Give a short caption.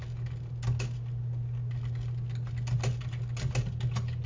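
Typing on a computer keyboard.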